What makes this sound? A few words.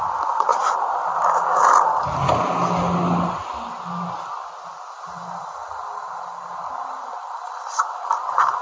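paper packaging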